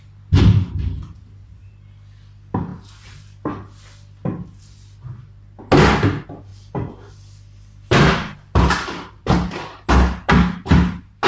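Platform high heels striking a tiled floor: a few scattered sharp heel clicks, two of them much louder, then steady steps about two a second over the last few seconds. Some of the steps come down on pieces of cake and on a sheet of newspaper.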